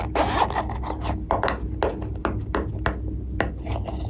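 Zipper of a silicone pop-it coin purse drawn briefly, then a series of about seven sharp clicks as the purse is handled.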